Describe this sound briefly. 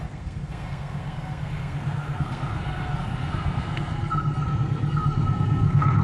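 A diesel-electric locomotive hauling an express passenger train comes closer, its engine hum growing steadily louder.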